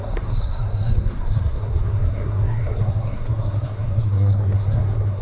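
Many small birds chirping in quick, high, short calls over a steady low hum.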